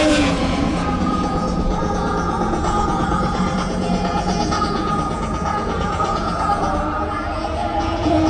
british motorcycle grand prix 2022 ... moto two free practice three ... bridge on wellington straight ... dpa 4060s clipped to bag to zoom h5 ... plus disco ...
6 August 2022, ~11:00